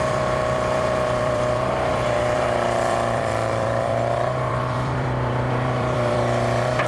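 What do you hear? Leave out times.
Detroit Diesel 4-71 two-stroke diesel of a Bucyrus Erie 20-H excavator running steadily under work while it digs and loads sand. Its pitch wavers briefly a few times.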